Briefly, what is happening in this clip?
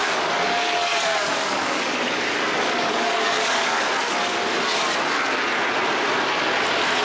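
A pack of NASCAR Cup Series stock cars racing past with their V8 engines at full throttle, a continuous loud drone with engine notes repeatedly rising and falling as cars come by and go away.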